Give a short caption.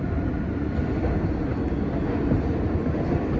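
Ride noise inside a 2007 Kawasaki R160B subway car running at speed.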